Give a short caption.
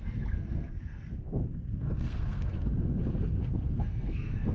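Wind buffeting the microphone, with water lapping at a small boat and scattered short splashes and clicks, as a hooked redfish is fought on a spinning rod.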